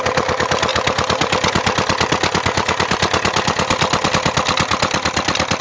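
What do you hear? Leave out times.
Single-cylinder stationary diesel engine running steadily under load, its exhaust beating out a fast, even train of sharp knocks as it drives a tubewell pump by flat belt.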